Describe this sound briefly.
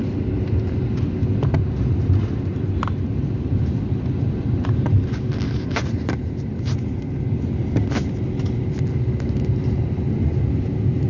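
Airliner cabin noise while taxiing: a steady low rumble from the engines and the aircraft rolling on the taxiway, with a constant hum over it and occasional light clicks and rattles from the cabin.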